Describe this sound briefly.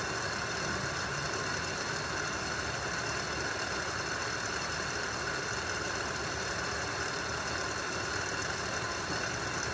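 Steady mechanical drone of warehouse powered conveyor lines running.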